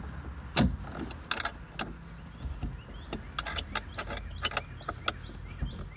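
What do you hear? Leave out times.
Irregular clicks and taps of an Allen wrench and a plastic grab handle being worked by hand as long bolts are turned in to fasten the handle to a Jeep Wrangler JK roll bar.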